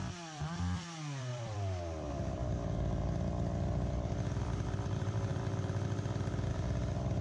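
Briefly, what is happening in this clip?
Poulan 2000 two-stroke chainsaw, its carburetor freshly rebuilt, running on the bench.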